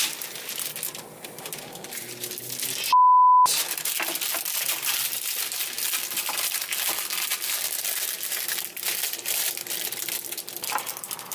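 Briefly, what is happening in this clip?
Clear plastic wrap crinkling and rustling as it is handled over a workbench, with small clicks of metal parts.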